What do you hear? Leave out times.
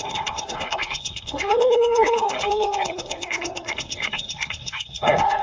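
Wolves howling.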